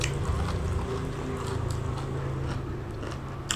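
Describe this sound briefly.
A person chewing and biting food close to the microphone, with scattered sharp wet mouth clicks.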